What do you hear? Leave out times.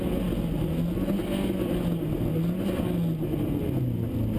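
Rally car's engine at speed, heard from inside the cabin.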